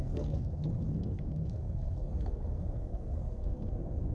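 Steady low wind rumble buffeting the microphone, with a few faint drips and splashes of water as a dripping landing net with a caught fish comes out of the sea, mostly in the first second or so.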